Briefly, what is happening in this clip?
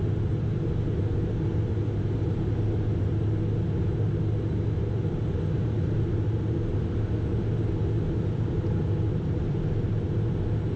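Steady cockpit noise of a Cessna Citation Mustang light jet in flight: the low drone of its twin Pratt & Whitney Canada PW615F turbofans mixed with airflow, unchanging throughout.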